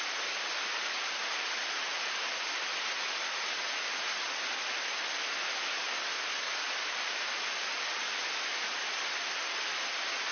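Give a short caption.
Liquid-propellant staged-combustion rocket engine firing on a test stand, its exhaust making a loud, steady rushing noise that holds even throughout.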